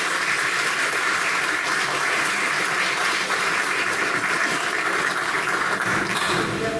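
Audience applauding: many hands clapping in a dense, even patter that thins out near the end.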